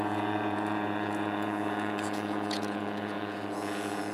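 Ultralight aircraft's engine and propeller running at a steady pitch, slowly getting quieter.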